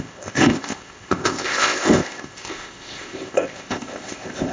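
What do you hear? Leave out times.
Cardboard shipping box opened by hand: packing tape torn and peeled, flaps scraping and clicking.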